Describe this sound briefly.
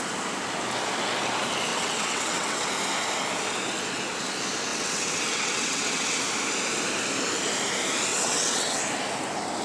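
Road noise from inside a moving car driving on a wet street.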